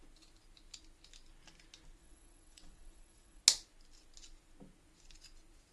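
Plastic Lego pieces being handled and fitted together: scattered faint clicks and taps, with one sharp click about three and a half seconds in.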